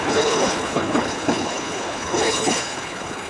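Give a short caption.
Diesel multiple-unit train running slowly past.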